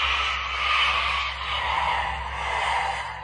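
A rushing, wind-like noise that swells and eases over a steady low hum.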